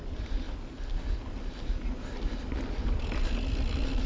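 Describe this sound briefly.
2018 Norco Range full-suspension mountain bike descending a dirt singletrack: a steady rush of riding noise with wind rumbling on the microphone and the bike rattling.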